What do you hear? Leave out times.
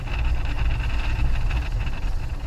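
A 2001 BMW F650GS Dakar motorcycle riding along, its single-cylinder engine running steadily under a heavy rumble of wind on the camera microphone.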